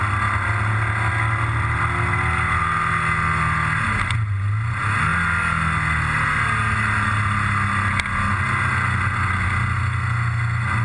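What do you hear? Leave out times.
Motorcycle engine running under load, heard from the riding bike, its note rising and falling with the throttle through the bends, with steady wind rush.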